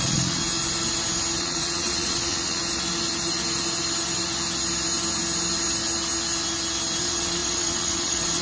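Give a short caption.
Handheld power drill running steadily under downward pressure as its 1/4-inch Forstner bit bores through a thin metal canning jar lid into a wood block beneath.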